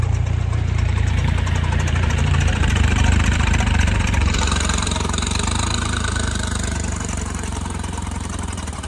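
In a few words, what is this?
tractor engine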